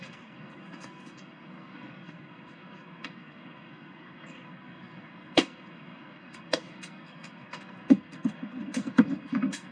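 Small objects being handled and set down on a table: a few sharp clicks and knocks about halfway through, then a busier patch of clatter and rustling in the last two seconds, over a steady low room hiss.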